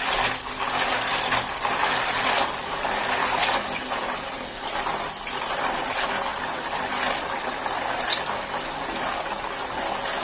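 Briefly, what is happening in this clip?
Tap water pouring steadily into a plastic basin of freshwater snails while hands stir and scrub them, washing the snails, with occasional small clicks.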